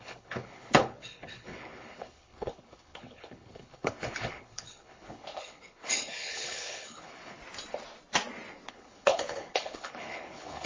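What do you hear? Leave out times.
Irregular knocks, clatter and rustling as a dish drainer, a vacuum hose and cloths are handled.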